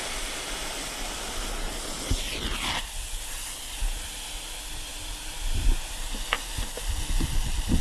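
Aerosol hairspray can hissing as spray escapes through a puncture, with a few short knocks in the second half.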